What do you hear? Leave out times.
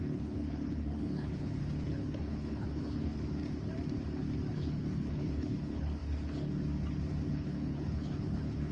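Motorboat engine running steadily at cruising speed, a constant low hum under a wash of wind and water noise.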